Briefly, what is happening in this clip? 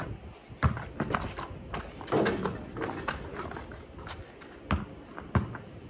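Basketball bouncing on a concrete driveway: scattered thuds.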